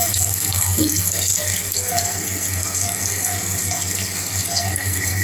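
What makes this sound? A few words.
frying oil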